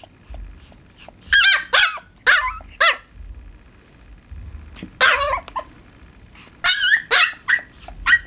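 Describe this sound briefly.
Chihuahua puppy barking in sharp, high-pitched yips: about twenty barks in clusters with short pauses between, several sliding down in pitch. The puppy is barking at being tied on a leash that she is not yet used to.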